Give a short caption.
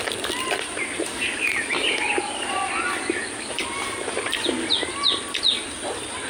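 Close-up eating sounds of chicken curry and rice eaten by hand and chicken meat bitten off the bone: chewing and sharp mouth clicks and smacks at irregular moments. Birds chirp in the background throughout.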